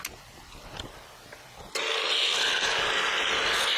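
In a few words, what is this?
milling machine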